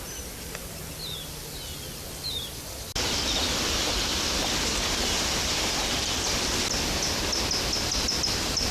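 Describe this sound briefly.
Outdoor ambience: a steady background rush with small birds chirping repeatedly and a faint low hum underneath.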